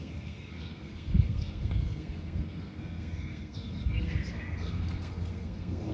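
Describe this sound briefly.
Outdoor ambience.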